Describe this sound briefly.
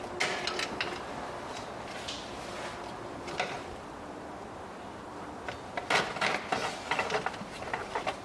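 Scattered clicks and knocks of hands unclipping plastic wiring-harness clips and working the plastic timing-belt cover off the engine.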